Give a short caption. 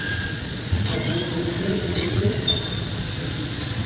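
Hydraulic crimper being pumped to press a cable lug, its ram rising with each stroke until the lug is compressed.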